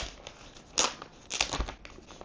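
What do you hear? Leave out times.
Plastic packaging bag crinkling and rustling as hands handle it and work it off the camera's carrying case.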